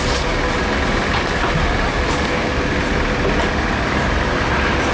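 Outdoor market ambience: a steady low rumble with a faint steady hum and a few light clicks.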